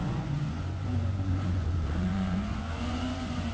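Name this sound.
car engine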